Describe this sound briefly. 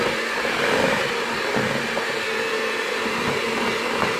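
Electric hand mixer running steadily, its beaters whisking a cake batter in a bowl.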